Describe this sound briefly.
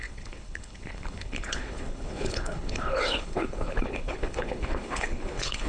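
Eggshell crackling as fingertips pick the shell off a boiled huozhuzi (partly developed fertilized egg): many small crisp snaps and clicks close to the microphone, with chewing at times.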